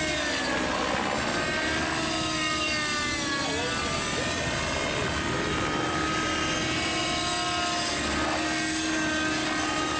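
Compass 3D Plus nitro RC helicopter in hard 3D flight, its glow engine and rotors running continuously. The engine note dips and climbs again several times as the load changes through the manoeuvres.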